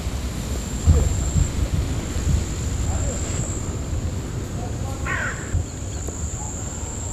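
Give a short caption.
Insects chirring steadily in a continuous high-pitched buzz over a low outdoor rumble.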